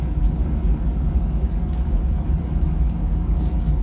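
Light, scattered clicks and clinks of costume jewelry being handled and sorted, over a steady low hum.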